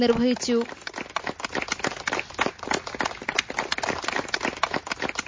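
A small group of people clapping: dense, irregular hand claps for several seconds, after a voice that stops about half a second in.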